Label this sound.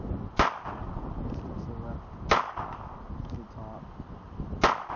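pistol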